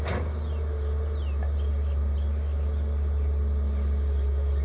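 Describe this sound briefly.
Caterpillar hydraulic excavator working, its diesel engine running steadily under load with a steady whine over the low rumble as it digs and dumps soil. A few sharp knocks sound from the boom and bucket.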